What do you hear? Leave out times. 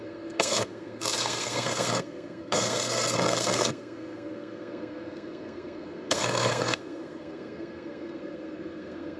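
Stick-welding arc from a Rubik MMA 225 inverter welder burning a Fleetweld rod at 120 amps. A few short crackles as the arc is struck.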